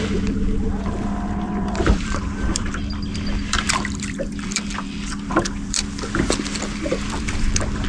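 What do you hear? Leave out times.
Small fishing boat's motor humming steadily at a low pitch, with scattered sharp ticks and light water splashes against the aluminium hull.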